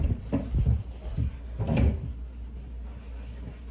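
Household knocks: a few soft bumps, then one sharp knock about two seconds in, of things being handled in a bedroom.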